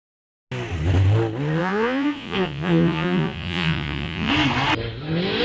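Legend car's Yamaha four-cylinder motorcycle engine revving hard under acceleration, its pitch climbing in long sweeps and dropping sharply again and again as it shifts up through the gears. The sound cuts in suddenly about half a second in.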